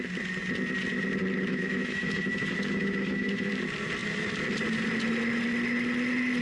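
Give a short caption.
Motorcycle engine running at road speed, its pitch rising and falling slowly as the bike speeds up and eases off through the bends, over a steady rush of wind and road noise and a steady high whine.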